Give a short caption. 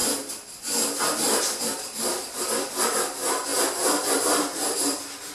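Pencil scratching on drawing paper in runs of quick back-and-forth strokes, broken by short pauses.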